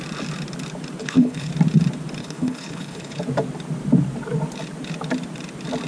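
A small wooden outrigger boat drifting on calm water: a light wash of water against the hull with scattered small knocks and creaks.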